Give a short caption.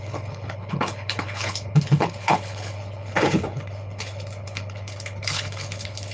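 Foil trading-card pack wrapper being torn open and crinkled by hand, with the cards handled inside.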